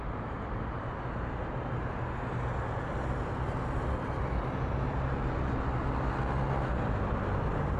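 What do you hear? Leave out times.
Busy street traffic: a steady wash of vehicles running past with engine hum underneath.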